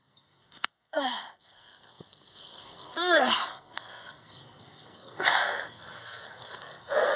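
A boy acting out being hit and dying: a sharp click about half a second in, then a cry that falls in pitch, a longer wavering groan falling in pitch about three seconds in, and two loud breathy gasps near the end.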